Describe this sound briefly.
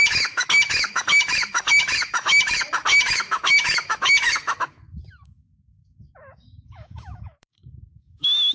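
Grey francolin calling.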